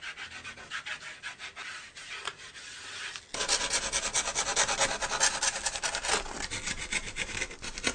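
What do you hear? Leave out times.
Handwork sounds: a rotary cutter rolling through felt against a metal frame.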